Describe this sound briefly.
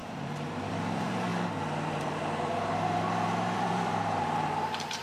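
Ford Super Duty diesel pickup's engine pulling harder, heard from inside the cab.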